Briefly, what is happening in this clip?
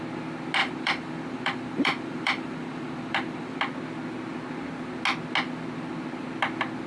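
About a dozen sharp clicks or taps at irregular spacing, several in quick pairs, over a faint steady low hum.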